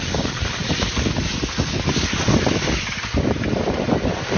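Wind buffeting the microphone: an uneven low rumble that rises and falls in gusts while skiing over the snow.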